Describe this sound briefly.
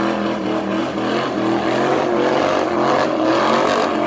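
1980 Chevrolet Camaro doing a burnout: the engine revs hard, its pitch climbing and dropping over and over, while the spinning rear tyres add a rough hiss.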